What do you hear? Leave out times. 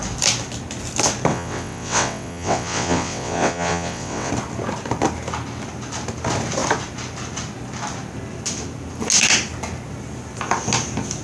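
Irregular clicks, taps and rustles from hands working a roll of tape and a cardboard box.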